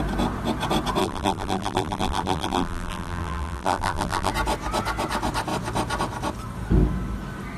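A coin scraping the scratch-off coating of a paper scratch card in quick back-and-forth strokes, several a second, in two runs with a pause of about a second between them. A single low thump comes about six and a half seconds in.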